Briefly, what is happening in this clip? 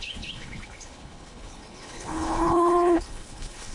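Cattle mooing.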